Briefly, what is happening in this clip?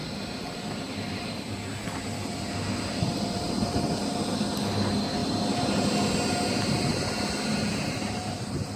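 Golf cart driving along a paved road: a steady motor hum with a faint high whine, over the rush of wind and tyres.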